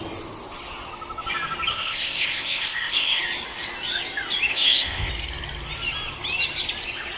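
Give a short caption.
Northern cardinal nestlings begging for food.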